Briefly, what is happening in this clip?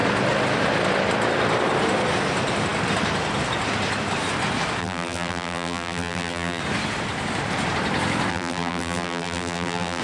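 Freight train cars rolling past.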